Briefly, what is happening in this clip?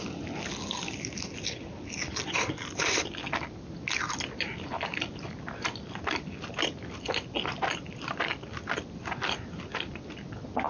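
Close-miked biting into and chewing a flaky, sugar-coated chocolate-cream cronut.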